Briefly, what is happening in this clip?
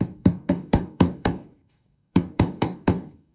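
Hammer tapping steel nails into a wooden board.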